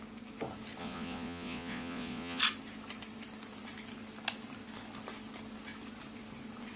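Cats eating tuna: faint scattered clicks and smacks of chewing and licking over a steady low hum, with one sharp click about two seconds in.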